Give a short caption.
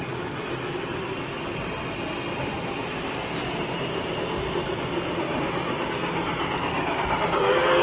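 Model train running on the layout.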